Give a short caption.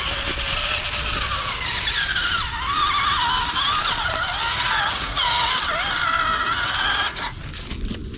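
Whine of a small RC crawler's drivetrain: the stock motor run through a Hobbywing 1080 ESC and the geartrain, its pitch rising and falling with the throttle as it crawls.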